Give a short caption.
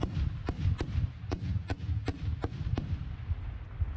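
Aerial firework shells going off in a long, irregular series of loud sharp bangs, some in quick clusters, with a low rumble between them.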